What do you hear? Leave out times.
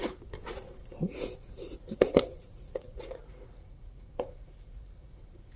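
Handling noise of a hat being turned over in the hands: soft rustles and scattered light taps and clicks.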